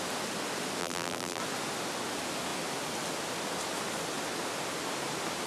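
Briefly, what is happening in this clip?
Mountain river in a gorge, rushing steadily with a loud, even roar of water.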